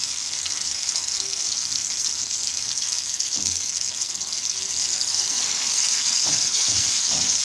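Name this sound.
frying oil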